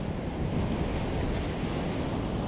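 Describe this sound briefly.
Ocean surf washing and breaking on a sandy beach, a steady rushing noise, with wind buffeting the microphone.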